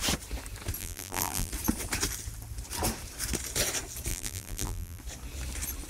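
Straw bedding rustling and crackling in irregular bursts as a pony's muzzle and a small animal scuffle in it, over a steady low rumble.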